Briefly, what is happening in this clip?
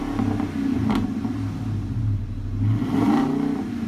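Supercharged Ford F-150 revved repeatedly through a true-dual exhaust with JBA shorty headers, an X-pipe and Varex valved mufflers: about seven rises and falls in engine speed, some as quick blips.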